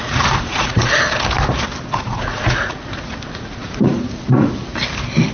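Butter slime being worked and stretched by hand: soft sticky crackling, then a few short squelching pops from about four seconds in as the sheet is pulled up off the table.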